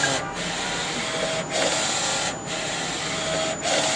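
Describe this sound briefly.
NC-610A direct-to-garment printer's print-head carriage running back and forth while printing, a steady mechanical whir with a faint high whine.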